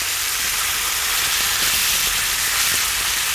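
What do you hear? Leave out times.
Pork belly slices sizzling in their own fat on a cast-iron cauldron-lid griddle (sotttukkeong).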